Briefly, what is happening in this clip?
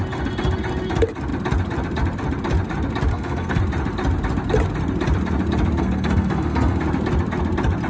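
A motorised juice machine running steadily and loudly, with a few light knocks along the way.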